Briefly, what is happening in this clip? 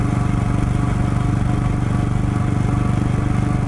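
Motorcycle engine running steadily at cruising speed, heard from the rider's seat with wind and road noise.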